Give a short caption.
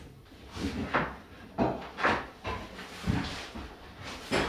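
Irregular knocks, bumps and clatters of tools and gear being handled and set down inside a bare timber-framed room.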